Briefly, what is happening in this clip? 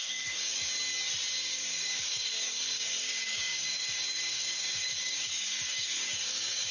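Revlon One-Step hair dryer and volumizer brush blowing on its cool setting: a steady rush of air with a thin high whine, as the brush is drawn through hair.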